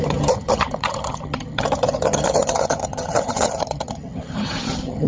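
Glass marbles clicking and rattling against each other and inside a hollow plastic toy as it is handled, with some scraping; the quick run of clicks thins out about four seconds in.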